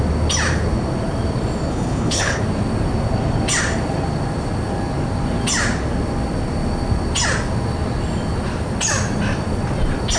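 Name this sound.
woodpecker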